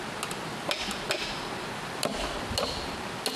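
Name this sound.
tool strikes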